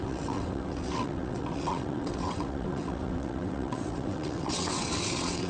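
Wooden stir stick scraping acrylic paint out of a small plastic cup into a pour cup: several short scrapes, then a longer, louder scrape about four and a half seconds in.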